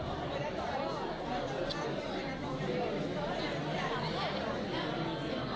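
Crowd chatter: many people talking at once, their voices overlapping into a steady babble.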